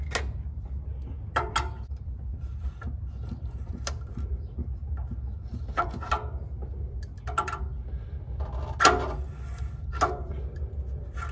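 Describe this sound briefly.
Hand tools at work on the EGR valve of a 1999–2004 Ford Mustang V6.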